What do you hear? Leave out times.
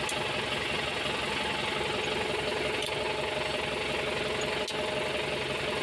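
Kubota M9540 tractor's diesel engine idling steadily, with a few faint clicks over it.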